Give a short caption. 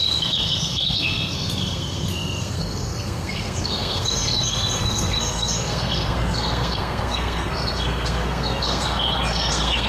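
Birds chirping.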